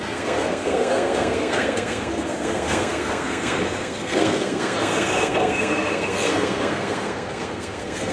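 Freight train of container-carrying flatcars rolling past close by: a steady rumble of steel wheels on rail with scattered clacks over the joints. A thin, high wheel squeal sounds for about a second past the middle.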